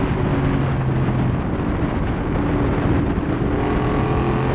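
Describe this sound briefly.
1968 Corvette race car's V8 running hard, heard onboard with wind rushing over the microphone.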